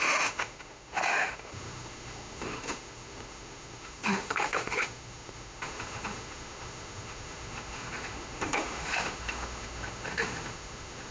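Baling wire being twisted and snipped with pliers around the neck of a burlap sack: scattered short metallic clicks and scrapes, with a quick cluster of them about halfway through.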